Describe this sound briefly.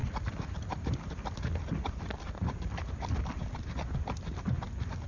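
Icelandic horse's hooves clip-clopping on a sandy arena, fading as the horse moves away.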